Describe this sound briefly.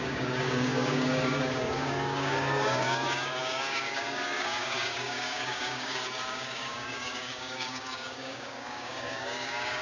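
MotoGP racing motorcycles running at high revs on the circuit, several engines at once with their pitch rising and falling as they pass.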